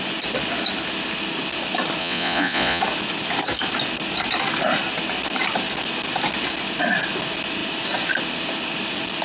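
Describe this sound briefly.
Irregular small clicks, scrapes and knocks of a metal hairpin being handled on a wooden floor and a wheelchair being moved, over a steady faint hiss.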